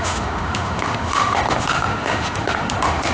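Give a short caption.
Pickleball play: sharp pops of paddles striking the plastic ball and the ball bouncing on the court, at irregular intervals.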